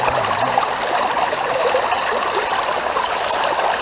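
Shallow river water running steadily over rocks and through a gold sluice box set in the current.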